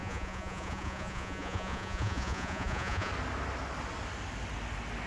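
A steady low engine hum over outdoor noise, with a rush of noise swelling about three seconds in and easing off.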